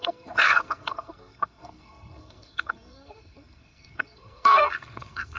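A flock of chickens clucking, with two louder calls, one about half a second in and one near the end, and softer chirps and clucks between them.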